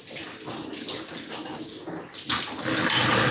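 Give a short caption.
Kitchen tap water running into a stainless steel sink during hand dishwashing.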